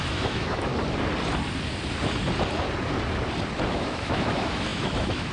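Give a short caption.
Wind rushing and buffeting over an action camera's microphone during fast skiing, with skis hissing and scraping over packed snow.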